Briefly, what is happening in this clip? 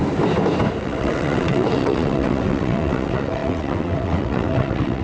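Seibu 4000-series electric train passing close by, its wheels clattering over rail joints and points.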